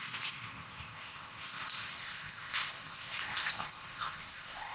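A high-pitched insect drone that swells and fades about once a second, with a few faint clicks.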